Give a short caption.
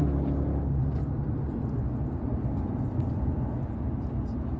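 Supercharged 6.2-litre V8 of a Dodge Durango SRT Hellcat, heard from inside the cabin while driving. The engine note climbs and drops with the throttle several times over steady road noise.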